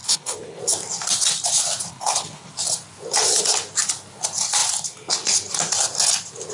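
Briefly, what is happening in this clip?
Stiff paper rustling and crinkling as a pleated paper accordion is handled, squeezed and pulled open, in short irregular crackles and clicks.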